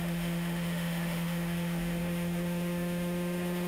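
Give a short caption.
MEV Rocket's engine running hard at speed on track, loud and near-constant in pitch.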